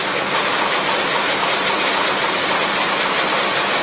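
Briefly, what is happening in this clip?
Multi-head industrial embroidery machine running, a fast, dense clatter of many needles stitching.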